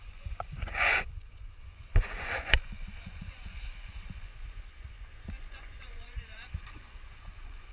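Wind rumbling on the microphone of a handheld camera by the surf, with a brief rush of noise about half a second in and two sharp knocks of camera handling a little after one and a half and two and a half seconds in. Faint voices are heard later.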